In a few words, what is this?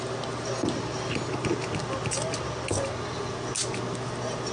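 spray bottle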